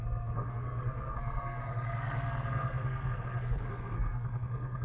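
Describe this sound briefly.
Snowmobile engine running while riding along a packed trail.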